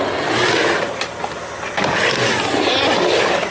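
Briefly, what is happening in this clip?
Skateboard wheels rolling back and forth across a halfpipe.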